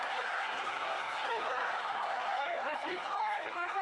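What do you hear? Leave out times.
Many voices shouting and talking over one another at a football game, players, coaches and spectators mixed into a din with no single speaker clear.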